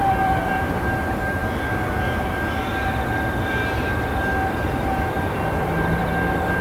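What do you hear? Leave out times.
EL-class diesel-electric locomotives running slowly with a heavy rail train, a steady low rumble under a steady high-pitched squeal.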